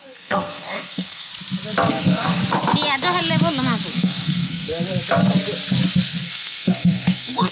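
Sliced onions sizzling as they fry in a large metal cooking pot, stirred and scraped with a long wooden stick. The sizzle swells about half a second in, and the stick's strokes rasp and knock against the pot throughout.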